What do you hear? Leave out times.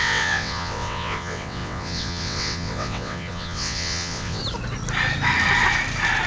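Flock of gamefowl chickens crowing and clucking while feeding.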